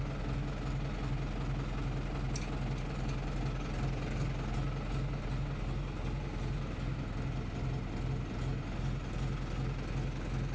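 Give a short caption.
Fiat 70-66 tractor's four-cylinder diesel engine running at a steady working speed under load, heard from inside the cab while it drives a hay mower.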